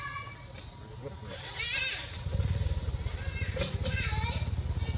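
Macaques calling: several short high-pitched calls that bend in pitch, the loudest about one and a half seconds in. A low rumble underneath grows louder about two seconds in.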